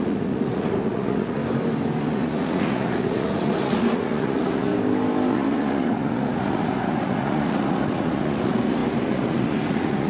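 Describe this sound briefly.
Several factory stock race cars running flat out on a dirt oval, a steady pack of engine sound whose pitch rises and falls as the cars pass and lift for the turns.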